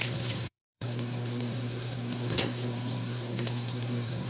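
Panko-breaded shrimp frying in shallow vegetable oil in a skillet: a steady sizzle with fine crackling, with the heat turned down because the oil had been running too hot. The sound drops out for a moment just under a second in, and there is one sharp click about two and a half seconds in.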